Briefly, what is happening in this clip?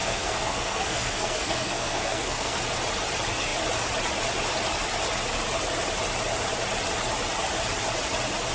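Water pouring in thin streams down a steep rock face and splashing onto stone: a steady, unchanging rush.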